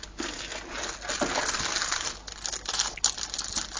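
Small clear plastic parts bag crinkling in the hands, with irregular sharp crackles, as spare Lego wheel rims are taken out of it.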